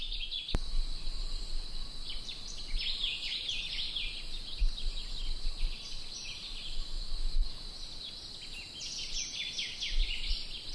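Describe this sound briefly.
Tropical wetland ambience: a steady high-pitched insect drone.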